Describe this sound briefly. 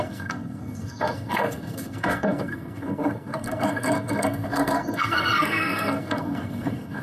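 A metal clamp being handled and fitted onto a wooden strip: a handful of sharp knocks and clicks of metal against wood.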